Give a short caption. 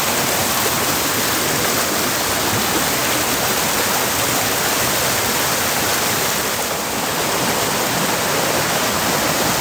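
Fast, swollen forest stream rushing and splashing over boulders in small rapids, a steady loud rush of white water, swelled by snowmelt.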